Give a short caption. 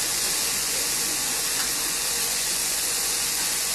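Scallops searing in hot frying pans, a steady sizzle, with a few light clicks of metal tongs against the pan as the scallops are turned.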